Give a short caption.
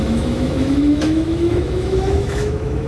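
Mizuma Railway 1000 series electric train standing at a station, its onboard equipment giving a steady low hum.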